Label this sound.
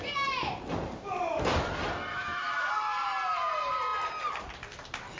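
body slam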